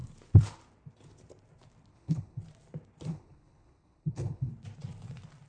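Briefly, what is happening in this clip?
Hands kneading and poking a pink slime mixed with small foam beads.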